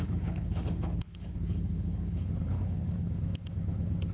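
Chevrolet K1500 pickup's 305 cubic-inch V8 running steadily as the truck drives along, heard from inside the cab, with two brief knocks.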